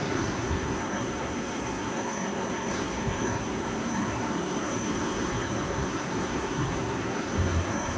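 1996 Nakamura TW-10MM twin-spindle CNC turning center running a machining program: a steady whirring hiss of the spindles, turrets and coolant spray, with a high steady whine over it. A brief tick comes about two and a half seconds in.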